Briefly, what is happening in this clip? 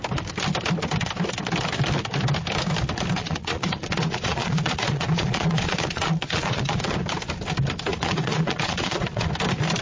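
Hail drumming on a car's roof and windscreen, heard from inside the moving car: a dense, steady clatter of countless small impacts, with a low steady rumble underneath.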